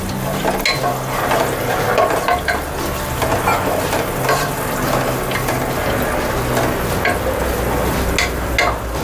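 Sliced onions, bay leaves and whole spices sizzling in hot oil in a nonstick pot while a wooden spatula stirs them, scraping and tapping against the pot every second or so.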